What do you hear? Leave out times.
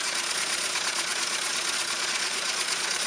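Homemade electric V8 model engine running steadily, giving a rapid, even mechanical clatter.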